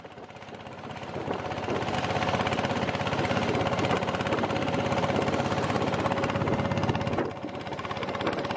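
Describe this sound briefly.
Long-tail boat engine running at speed with a fast, pounding beat and a steady hum.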